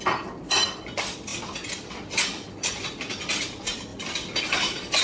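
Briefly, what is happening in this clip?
Dishes and cutlery clinking and clattering as they are handled.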